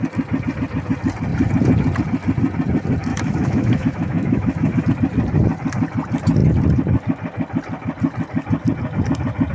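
Engine of a motorized outrigger fishing boat running steadily under way, with a rapid, even low beat of several pulses a second.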